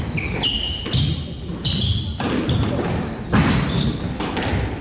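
Squash rally on a wooden court: short high squeaks of court shoes on the hardwood floor, heaviest in the first two and a half seconds, over a run of sharp cracks from the ball striking racket and walls and the thud of footfalls.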